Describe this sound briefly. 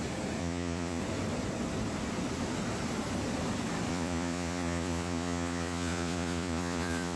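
Steady rushing of fast-flowing river water, an even, unbroken noise.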